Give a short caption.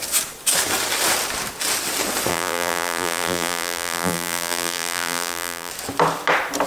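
Cardboard box and plastic packing wrap being handled while unpacking: irregular rustling and crinkling with scattered light knocks.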